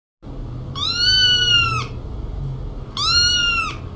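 A kitten meowing twice: two long, high meows, each about a second long and slightly arched in pitch, the first about a second in and the second near the end.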